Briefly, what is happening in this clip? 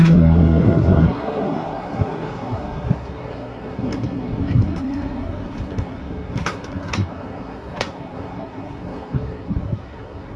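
Sharp plastic clicks and clacks of an M1911 airsoft pistol being drawn from and pushed back into a Fobus EMC polymer paddle holster.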